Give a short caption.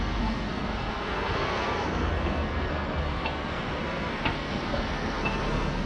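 Road traffic on a multi-lane street.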